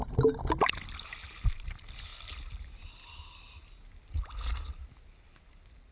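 Water splashing and gurgling, with a sharp splash about half a second in and another burst of splashing around four seconds in, fading out near the end.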